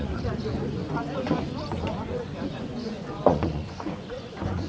Groß Neuendorf, Oder, Anleger / quay
little tourist ferry arrives, man invites people for a 1h trip, 5 euro per person, dogs free.